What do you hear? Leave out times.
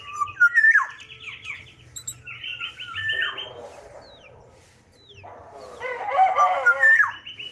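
A black-naped oriole (Sumbawa kepodang) calling vigorously in a series of short bouts: quick falling whistles, rattling trills and harsh, nasal notes.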